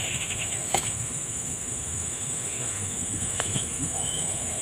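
Insects chirring steadily in a high, even band, with a single faint click about a second in.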